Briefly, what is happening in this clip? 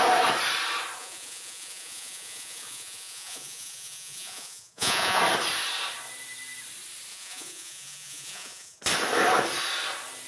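Hypertherm Powermax 30 XP plasma cutter on a CNC table.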